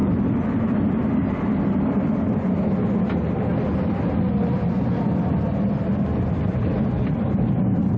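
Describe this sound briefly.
Small propeller plane's piston engine running steadily, heard from inside the cabin as the aircraft rolls along a dirt airstrip.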